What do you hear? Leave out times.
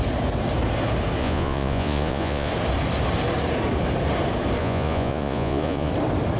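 Freight train of autorack cars rolling past close by: the steady, even noise of steel wheels running on the rails, with scattered clicks.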